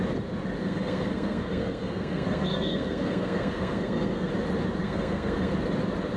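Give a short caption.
WDG3A ALCO diesel-electric locomotive's engine running with a steady low drone as it moves its train slowly.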